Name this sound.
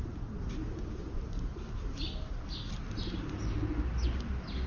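sparrow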